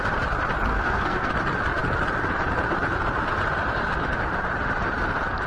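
A steady rushing, rumbling noise that stops abruptly near the end.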